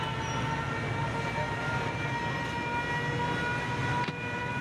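Busy street ambience of traffic noise, with a steady high-pitched hum held throughout.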